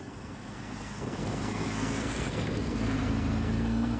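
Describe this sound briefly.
Classic Jensen cars running past, their engines changing pitch as they go.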